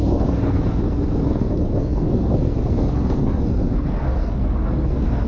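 Wind buffeting the microphone of a moving motorcycle, steady and loud, with the L-twin engine of a 2016 Ducati Multistrada 1200S with a Termignoni racing exhaust running underneath at a steady pace.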